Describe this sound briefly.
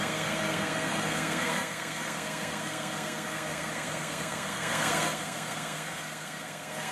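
John Deere 8360RT track tractor's diesel engine running steadily as it pulls a 40-foot planter. It grows gradually louder as the tractor approaches.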